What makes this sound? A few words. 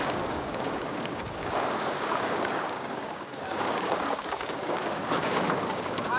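plastic bottles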